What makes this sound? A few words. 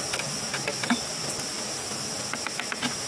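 chisel and mallet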